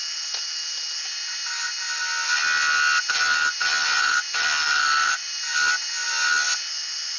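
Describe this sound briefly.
A gouge cutting the outside of a spinning segmented walnut-and-maple vase on a wood lathe, in a series of passes.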